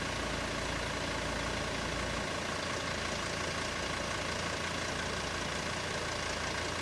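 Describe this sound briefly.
Small hatchback car (Škoda Fabia) idling steadily while stopped close by.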